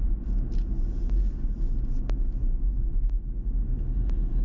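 Steady low road and tyre rumble inside the cabin of a moving Ford Mustang Mach-E electric car, with no engine note. A couple of faint ticks come through it.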